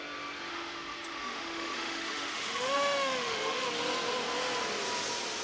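Airbus A380's four Rolls-Royce Trent 900 engines at takeoff thrust as the jet climbs out directly overhead: a loud, steady jet roar with a high whining tone through it, swelling to its loudest about three seconds in. A wavering tone rises and falls over the roar in the middle.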